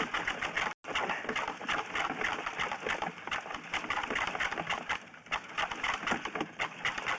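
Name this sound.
camera cable reel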